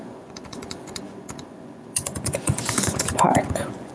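Computer keyboard being typed on: light key clicks, a few scattered ones at first, then a quicker run from about halfway through.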